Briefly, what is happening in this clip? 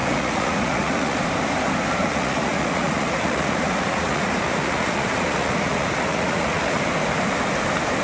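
Steady rush of a shallow, fast river running over rocks and rapids, an even roar with no breaks.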